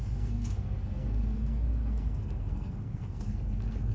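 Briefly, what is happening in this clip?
City bus driving, heard from inside near the front: a steady low engine and road rumble.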